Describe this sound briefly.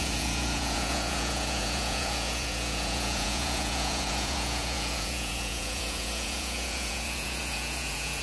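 A pressure-wash spray wand's jet hissing steadily against vinyl house siding, over the steady drone of the washer's pump and engine.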